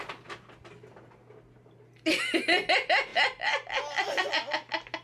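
A woman laughing heartily in a run of quick bursts, starting about two seconds in.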